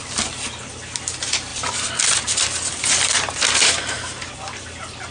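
Paper rustling and crackling as a receipt is handled, in a run of sharp crackles that are loudest between about two and four seconds in.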